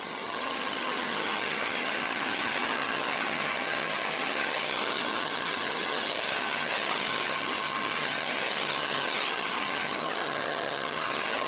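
Hand-held hair dryer running steadily on short hair as the roots are lifted for volume: a steady rush of air with a faint hum, easing off near the end.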